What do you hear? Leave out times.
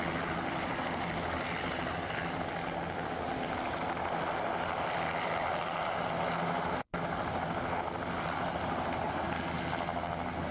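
Bell 206B JetRanger helicopter hovering and manoeuvring low: the steady sound of its turbine engine and two-blade rotor.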